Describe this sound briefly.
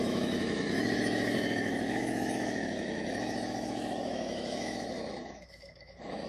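Electric motor and gear drivetrain of a 1/10-scale RC rock crawler whining as it climbs a steep dirt hill, its pitch rising and falling with the throttle and stopping briefly several times.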